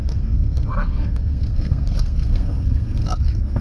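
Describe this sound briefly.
Car rolling slowly over a bumpy dirt track, a steady low rumble of engine and tyres with occasional knocks from the bumps, and voices now and then over it.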